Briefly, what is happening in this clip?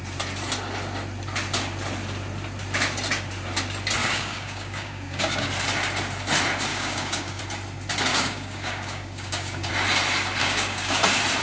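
JCB backhoe loader's diesel engine running under load while its bucket rips down a building, with repeated crashing and clattering of corrugated metal roof sheets and debris.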